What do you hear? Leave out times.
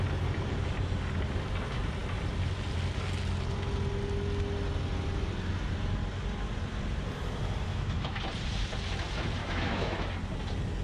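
Volvo EWR150E wheeled excavator's diesel engine running steadily under working load, with a hydraulic whine that rises and falls now and then.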